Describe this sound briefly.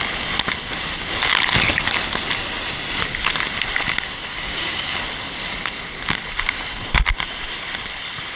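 Ocean whitewater churning and sloshing around a wrist-mounted GoPro in its waterproof housing as the surfer is tumbled in the surf.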